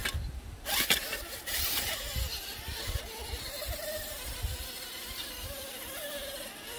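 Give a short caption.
A scale RC rock crawler's motor and gears whining, the pitch rising and falling with the throttle as it climbs steep rock.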